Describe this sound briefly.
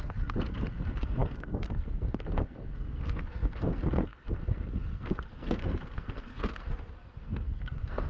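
Mountain bike riding fast down a dirt trail: tyres rumbling over the ground, with frequent rattles and knocks from the bike over rough terrain and wind buffeting the GoPro's microphone.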